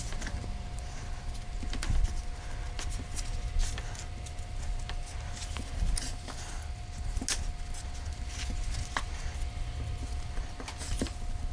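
Hands pressing and smoothing soft air-dry clay onto a clay form, with a low rumble of handling against the work surface and scattered soft ticks. A sharp click comes about halfway through and a louder one near the end, over a faint steady thin tone.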